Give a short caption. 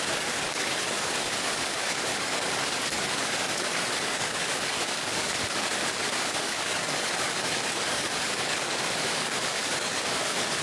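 Heavy rain falling steadily, a dense even hiss with a few sharper drop ticks now and then.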